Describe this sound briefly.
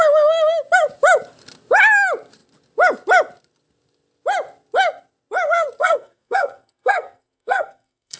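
Plush toy dog barking: a few drawn-out, wavering yelps.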